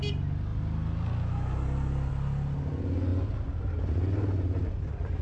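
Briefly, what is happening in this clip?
A motor vehicle's engine running while under way, its pitch rising and falling.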